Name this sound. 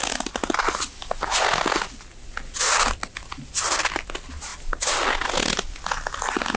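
footsteps in snow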